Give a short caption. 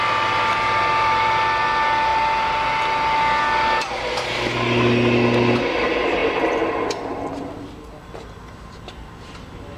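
Electric motor of a Challenge EH3A three-spindle paper drill running with a loud, steady whine.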